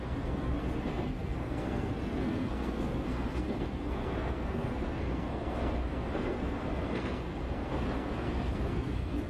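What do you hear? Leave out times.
Running noise inside a JR Shikoku KiHa 40 diesel railcar: a steady engine and wheel-on-rail rumble, with occasional knocks.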